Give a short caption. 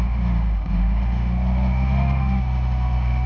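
Honda Shadow cruiser's V-twin engine idling at a stop.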